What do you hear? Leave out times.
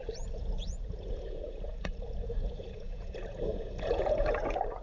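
Indo-Pacific bottlenose dolphins heard underwater: thin whistles gliding up and down and scattered sharp clicks, over a constant wash of water noise.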